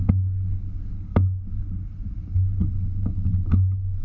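Low, steady rumble of a sportfishing boat's engine running, with about six sharp knocks scattered through, the loudest about a second in.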